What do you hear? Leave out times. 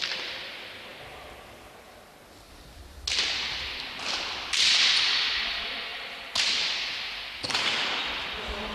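Hand-pelota rally.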